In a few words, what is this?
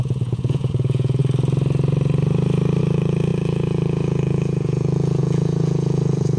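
motorcycle engine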